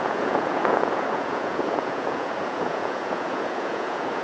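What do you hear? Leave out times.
Surf breaking on a sandy beach.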